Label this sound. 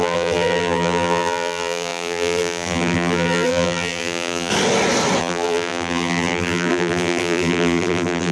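motorcycle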